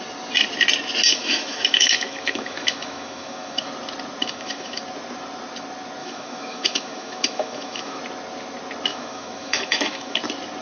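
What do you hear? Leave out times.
Scattered small metallic clicks and taps as a soldering iron and an LED chip are worked against a floodlight's metal housing during desoldering, in clusters with quiet stretches between.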